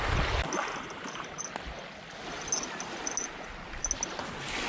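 Wind rumbling on the microphone for the first moment, then a soft wash of water with a few faint high ticks. Near the end the wash swells into a broader hiss.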